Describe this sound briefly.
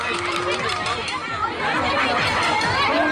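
Crowd of high-school students shouting and cheering, with high-pitched shrieks and whoops over the din.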